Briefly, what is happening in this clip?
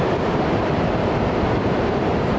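Pacific Ocean surf breaking on the beach: a steady, even rushing noise with no pauses and no single wave standing out.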